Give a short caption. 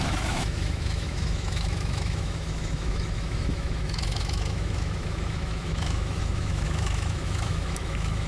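Swaraj 744 XT tractor's three-cylinder diesel engine running steadily while hauling a loaded trailer.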